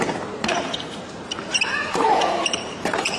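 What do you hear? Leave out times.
Tennis ball bouncing on a hard court and being struck, a series of sharp knocks irregularly spaced, with brief voices in the background.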